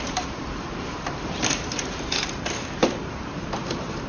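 Scattered light clicks and taps from hands handling thin wires and a small sensor on a metal work surface, over a steady hiss.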